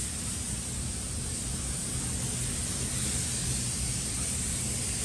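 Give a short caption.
Gravity-feed paint spray gun hissing steadily as it sprays colour onto the inside of a truck cab, over a faint low steady hum.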